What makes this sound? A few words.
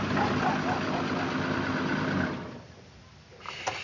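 car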